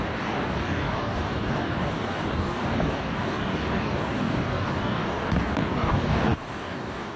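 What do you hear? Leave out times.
Distant fireworks shells bursting.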